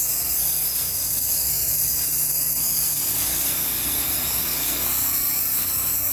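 Small gasoline engine of a manual portable band sawmill running steadily under load as the saw head is pushed through a cut in a log.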